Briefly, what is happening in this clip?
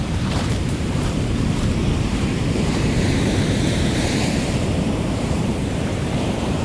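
Breaking surf and whitewater rushing, with wind buffeting the action camera's microphone.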